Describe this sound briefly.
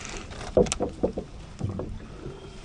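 Scattered knocks and clicks of fishing tackle being handled in a small wooden boat: reels and rods bumping on the hull and seat.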